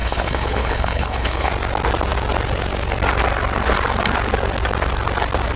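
Steady low rumble of wind and handling noise on a handheld camera's microphone while walking, with small rustles and clicks and one sharper click about four seconds in.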